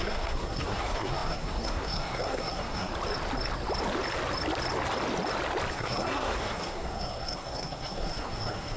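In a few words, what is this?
water lapping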